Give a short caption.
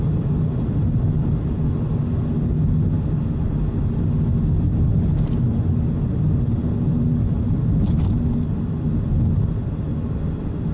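Car driving at a steady speed, heard from inside the cabin: a steady low rumble of engine and tyres on the road.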